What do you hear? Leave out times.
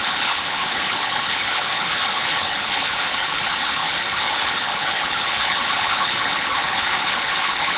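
Diamond wire saw running steadily as its cable cuts through a concrete foundation: an even grinding hiss with a steady high hum.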